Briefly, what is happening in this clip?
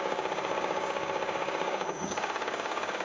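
Metal lathe turning scrap cast iron, the cutting tool taking a cut with a rapid, even rattle.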